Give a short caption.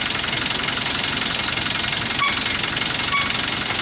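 Moored speedboat's engine idling steadily at the jetty.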